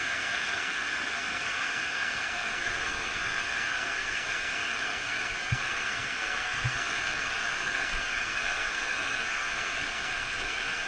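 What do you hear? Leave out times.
Steady rushing of river rapids.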